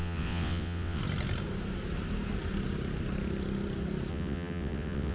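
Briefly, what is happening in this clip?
Busy road traffic: vehicle engines and tyres rumbling steadily.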